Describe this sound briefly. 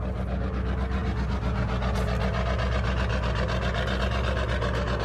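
1997 Ford F-350's 7.3 L Power Stroke V8 diesel idling just after a cold start, heard at the exhaust outlet: a loud, steady, rhythmic cackle.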